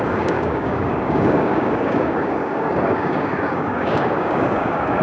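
Boeing 737-800's CFM56-7B turbofan engines running steadily at taxi power as the airliner rolls along the taxiway.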